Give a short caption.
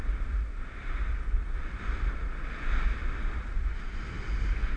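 Wind buffeting the camera's microphone during a downhill ski run, a steady heavy rumble, with the hiss of skis sliding over snow.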